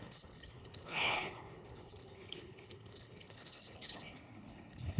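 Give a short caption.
Insects chirping with a high, pulsing note, over scattered clicks and knocks from handling fishing tackle and a small sturgeon on shoreline rocks.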